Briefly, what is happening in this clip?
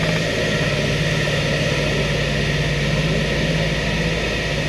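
The B-25 Mitchell bomber's twin Wright R-2600 Cyclone radial engines and propellers droning in flight, heard from inside the fuselage.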